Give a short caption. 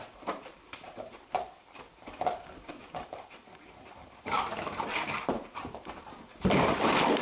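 A dog running in its sleep: its paws paddle and thump on the carpet in a quick uneven rhythm.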